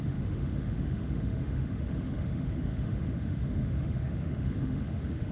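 Steady low rumble and hum of a Coaster diesel commuter train, heard from inside a passenger car while the train stands at the platform.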